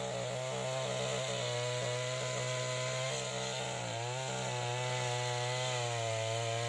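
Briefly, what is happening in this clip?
Two-stroke chainsaw running at high revs, cutting into a tree trunk to fell it. The engine drops back and picks up again several times.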